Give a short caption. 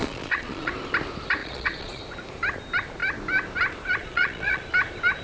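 Turkey yelping: a few short notes.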